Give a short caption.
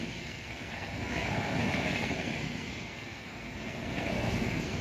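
Indian Railways express train's LHB passenger coaches running past at speed.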